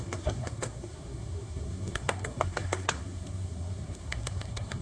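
Quick wet kissing smacks from a person's lips, in three short bursts of several clicks each, over a faint steady low hum.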